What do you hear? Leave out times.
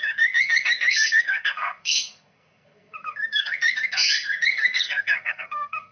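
Lutino cockatiel singing.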